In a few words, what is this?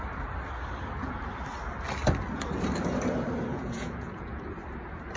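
sliding door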